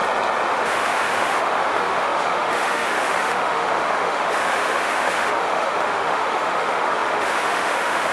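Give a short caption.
Steady rain falling, a dense, even hiss that does not let up.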